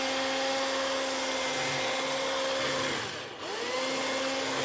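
Electric hand mixer running at speed, its beaters whipping cream in a bowl, with a steady motor whine. About three and a half seconds in, the whine dips sharply in pitch and then climbs back up to speed.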